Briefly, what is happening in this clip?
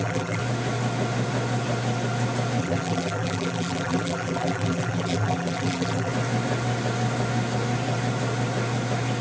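Whirlpool top-loading washing machine running steadily: an even motor hum under a wash of noise, with no change in pace.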